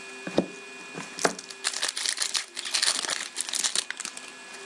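Foil trading-card pack wrapper being torn open and crinkling in the hands, after two short sharp taps near the start.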